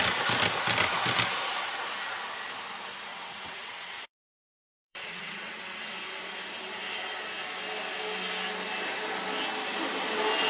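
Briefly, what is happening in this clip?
HO scale double-stack intermodal cars rolling past close by at speed, their wheels clicking rapidly and evenly over the rail joints.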